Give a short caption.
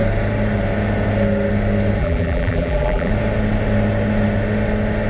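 Caterpillar 769C haul truck's diesel engine running steadily as the truck drives, heard from inside the cab.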